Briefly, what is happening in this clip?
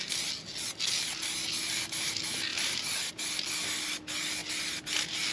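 Aerosol spray-paint can hissing in many short bursts with brief breaks between them, spraying black paint. A faint steady low hum sits underneath.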